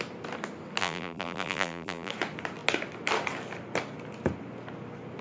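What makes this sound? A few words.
plastic bag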